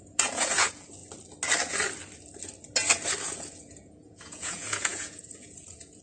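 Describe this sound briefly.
A plastic spatula stirring a mayonnaise-coated salad in a nonstick pan. There are about seven separate stirring strokes, each a short scrape and squelch against the pan, with brief pauses between them.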